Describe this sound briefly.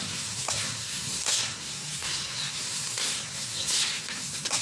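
Gloved hands squeezing and crumbling damp sand-cement mix in a plastic tub.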